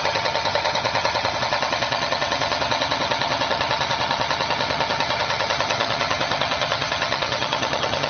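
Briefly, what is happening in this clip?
Caterpillar backhoe loader's hydraulic breaker hammering rock, a rapid, steady, unbroken run of blows like machine-gun fire.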